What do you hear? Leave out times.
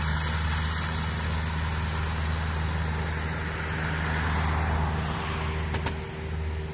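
Piston engine of a high-wing single-engine light plane running steadily.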